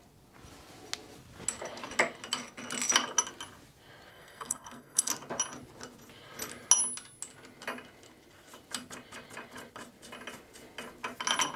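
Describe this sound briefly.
Steel clamp studs, nuts and a clamp bar being handled and fitted on a lathe faceplate: scattered metallic clinks and knocks, in several clusters of quick rattling clicks with quieter gaps between.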